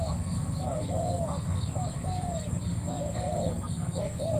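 Spotted doves cooing: short arched coos repeated in quick pairs and threes, over a steady high whine and a low rumble.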